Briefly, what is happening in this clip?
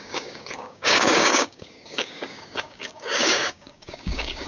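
A person eating black bean sauce noodles close to the microphone.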